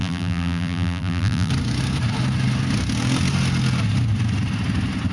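Single-cylinder-type ATV engine running hard under load, revving as the quad's wheels spin and dig through loose dirt.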